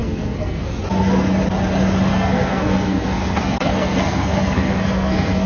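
A steady low machine hum holding one tone, starting about a second in and cutting off abruptly near the end.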